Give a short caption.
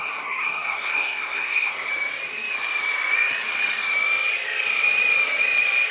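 Electric motor and gearbox of a Kyosho Rock Force 2.2 radio-controlled scale crawler whining steadily as it drives through mud and water.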